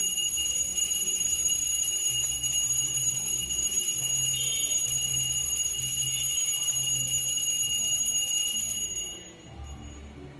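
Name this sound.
bell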